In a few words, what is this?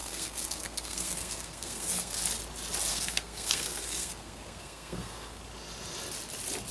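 paint roller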